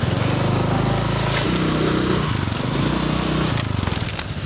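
Automatic motor scooter's small engine running close by, its note rising with the throttle about halfway through and settling back near the end.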